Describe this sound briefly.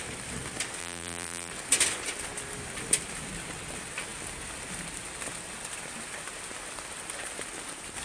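Steady rain falling on leaves and ground, an even hiss, with a few louder close drips.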